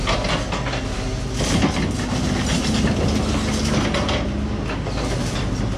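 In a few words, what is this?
excavator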